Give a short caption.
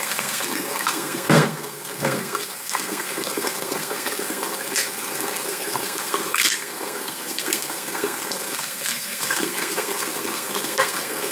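Kitchen tap running steadily into a metal saucepan in a stainless-steel sink while dishes are rinsed by hand. Glasses and pots knock and clink now and then.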